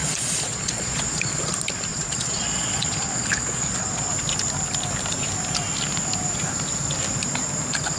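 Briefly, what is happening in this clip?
Outdoor ambience: a steady high-pitched whine and a low hum.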